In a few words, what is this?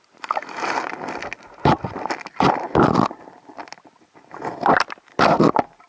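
water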